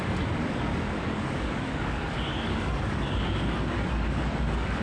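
Steady city street traffic noise with a low rumble that grows stronger in the second half, and two brief faint high squeaks a little past halfway.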